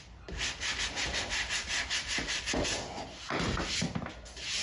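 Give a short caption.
Hand sanding of body filler on a truck cab with a sanding block: rapid back-and-forth rasping strokes.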